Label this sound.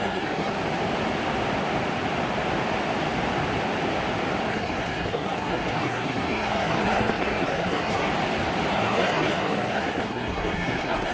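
rain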